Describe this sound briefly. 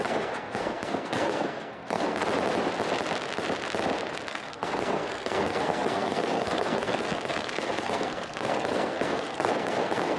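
Consumer fireworks going off in a continuous barrage: a dense stream of bangs and crackling from rapid-fire cakes.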